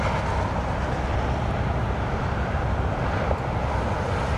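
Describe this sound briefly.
A helicopter's engine and rotors running steadily, heard from on board as a constant low hum.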